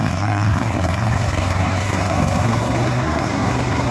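Demolition derby Cadillac's engine running through open upright exhaust stacks at low speed: a steady low engine drone under a noisy haze.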